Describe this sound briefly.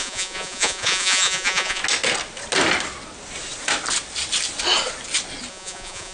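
Scattered sharp clicks and knocks at irregular intervals, of varying loudness.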